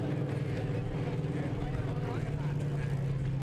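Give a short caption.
Several demolition derby trucks' engines running on and off the throttle, a loud, mostly steady drone whose pitch shifts slightly, with voices mixed in.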